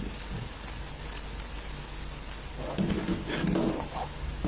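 Plastic 3x3 speedcube being turned fast, a steady patter of small clicks from its layers, then a few louder knocks as it is put down, the sharpest near the end.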